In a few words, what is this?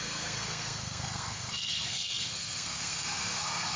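ambient noise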